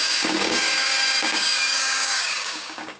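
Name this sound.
electric screwdriver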